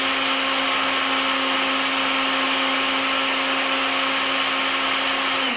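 Countertop blender running steadily at full speed, puréeing berries into a sauce. Near the end it is switched off, and its motor hum falls in pitch as it spins down.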